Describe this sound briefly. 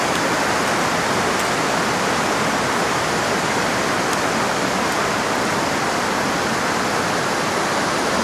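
Gorge river rushing steadily over a stony bed: an even, unbroken wash of flowing water.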